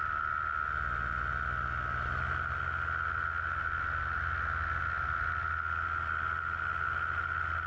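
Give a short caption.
Paramotor engine and propeller running steadily in flight: a continuous drone with a strong high whine.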